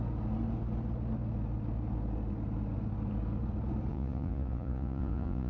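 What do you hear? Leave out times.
A motor vehicle engine idling, a steady low drone that does not rise or fall.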